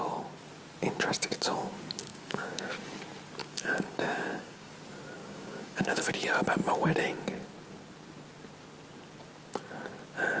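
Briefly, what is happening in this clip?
A man whispering, speaking in short phrases with pauses.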